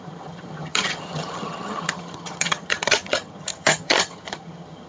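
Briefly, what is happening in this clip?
Crinkling and snapping of a plastic food container and a plastic spoon being handled and opened.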